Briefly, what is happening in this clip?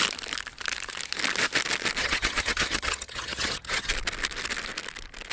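Foil groundbait packet crinkling and rustling as dry groundbait is shaken out of it by hand.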